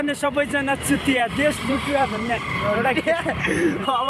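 A man's voice, with one note held for about a second midway, over street traffic noise.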